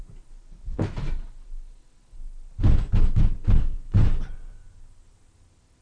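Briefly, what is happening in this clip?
Thuds and knocks from a desk and gaming chair being bumped and pushed about.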